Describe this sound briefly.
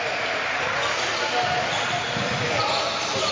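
Echoing gymnasium ambience: indistinct chatter from players and spectators in a large hall, with a basketball bouncing on the hardwood floor as a player dribbles at the free-throw line.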